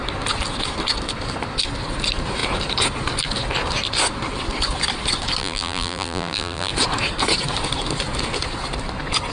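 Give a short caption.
Close-up eating sounds: meat on the bone being pulled apart by hand and chewed, with irregular short wet smacks and clicks.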